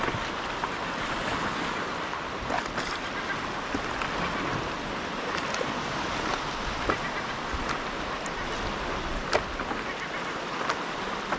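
Steady wash of sea water noise, with a few faint clicks scattered through it.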